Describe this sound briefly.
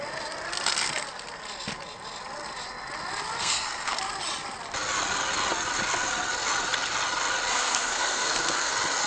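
Traxxas TRX-4 RC crawler's electric motor and gear drive whining, rising and falling in pitch as the throttle is worked while it climbs over rock, with short clicks and scrapes from the tyres and drivetrain.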